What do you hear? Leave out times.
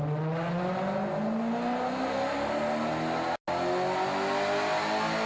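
BMW E92 M3's 4.0-litre V8, fitted with high-flow sport catalytic converters and an X-pipe, running on a chassis dyno.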